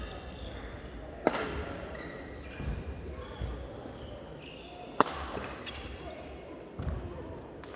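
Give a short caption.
Badminton racket strikes on a shuttlecock during a rally in a large hall.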